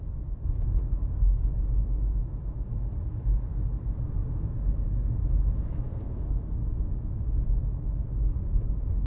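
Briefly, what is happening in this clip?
Steady low rumble of a vehicle driving at road speed: engine, tyre and wind noise.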